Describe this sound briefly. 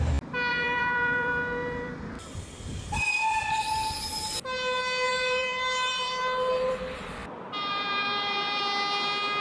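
Irish Rail train horns sounding a string of separate blasts, one after another.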